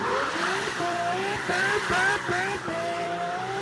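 Sports car doing a burnout donut: the engine revs rise and drop several times in quick steps, then hold a steadier high note near the end, over the screech and hiss of spinning tyres.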